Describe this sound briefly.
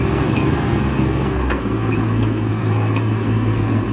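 Diesel tractor engines running steadily.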